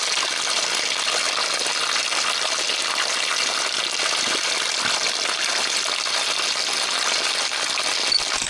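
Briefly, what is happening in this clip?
Thin stream of water pouring from a bamboo spout and splashing onto wet rocks, a steady trickling and splashing.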